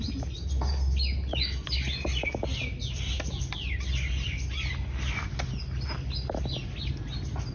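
Small birds chirping repeatedly in quick, short falling notes over a low steady rumble, with a few sharp clicks, one of them loud about two-thirds of the way through.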